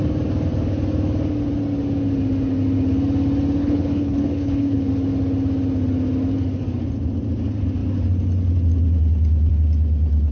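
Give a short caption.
Sand rail engine running under way, with tyres and wind.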